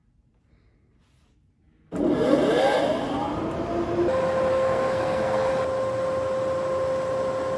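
Workshop dust collector switched on about one and a half seconds in: its motor and fan spin up with a rising whine, then run at a steady pitch over a rush of air.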